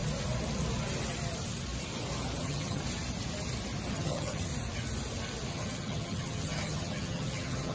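Gas burners under woks running with a steady rushing noise, mixed with general street noise.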